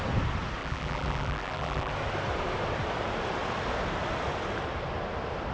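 Gentle surf washing up and drawing back over a flat sandy beach at the waterline, a steady hiss of foam and water, with wind buffeting the microphone as a low rumble.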